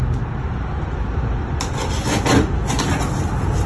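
Cardboard boxes being handled and rummaged through, rubbing and scraping, with a single dull knock about two and a half seconds in, over a steady low hum.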